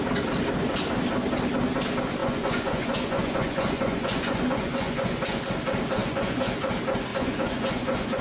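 A sugar cane roller mill running under power, with a steady, even rhythmic pulse a few times a second and scattered sharp clicks and knocks from the crushing rollers and drive. It fades down near the end.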